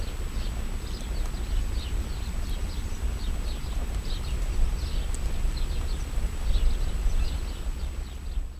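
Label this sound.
wind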